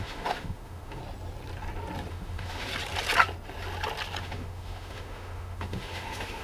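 Handheld metal detector buzzing as it is swept over cedar cants to check them for hidden metal before sawmilling, swelling louder about three seconds in.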